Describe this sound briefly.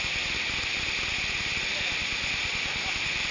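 Steady rush of stream water running over rocks into a pool, an even unbroken noise.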